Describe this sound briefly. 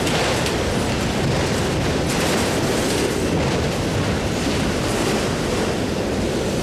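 Freight train rolling past at close range: a steady rumble of cars on the rails.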